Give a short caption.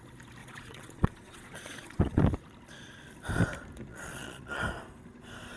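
Scattered knocks and splashes at the side of a kayak as a freshly gaffed halibut is held in the water alongside.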